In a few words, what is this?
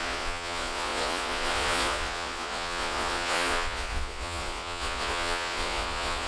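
waves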